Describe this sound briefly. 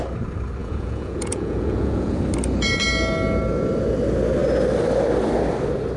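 Car driving at motorway speed: steady road and engine rumble.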